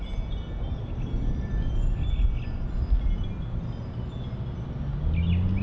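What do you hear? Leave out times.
Outdoor suburban street ambience: a steady low rumble, likely wind on the microphone, with scattered short bird chirps.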